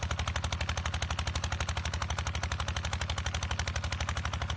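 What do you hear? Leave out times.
Engine of a small crawler rotary tiller running hard with a rapid, even chugging while its rotor churns and throws soil.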